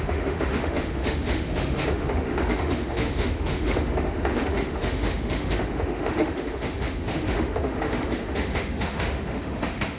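R211 subway train pulling out of a station and passing close by. Its wheels click rapidly and unevenly over the rail joints above a steady low rumble.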